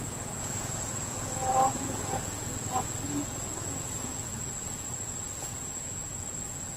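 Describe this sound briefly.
Steady high-pitched insect drone in the forest canopy, one unbroken tone.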